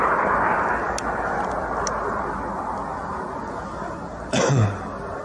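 A steady noisy rumble that slowly fades, then a single sudden loud bang about four and a half seconds in.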